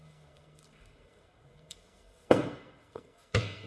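Three sharp knocks of hand tools, a pair of pliers among them, set down on a wooden workbench top, about a second apart from about two and a half seconds in.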